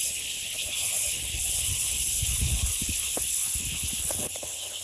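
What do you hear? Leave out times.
Insects chirring steadily in the forest, a high pulsing hiss.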